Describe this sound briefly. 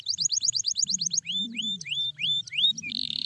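Domestic canary singing: long fast trills and rolling, high-pitched phrases, almost without a break.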